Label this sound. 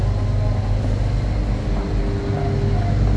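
hum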